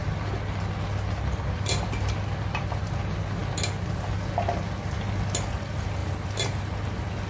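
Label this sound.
food placement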